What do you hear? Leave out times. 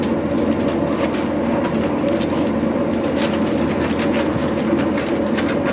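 Boerboel puppies scrambling about on newspaper.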